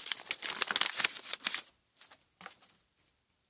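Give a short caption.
Match Attax football card pack wrapper being torn open and crinkled close to the microphone.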